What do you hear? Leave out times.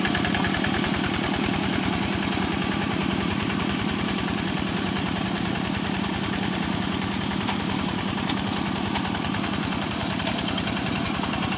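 Quick G1000 two-wheel hand tractor's single-cylinder diesel engine running steadily with a fast, even pulse as it works through flooded paddy mud.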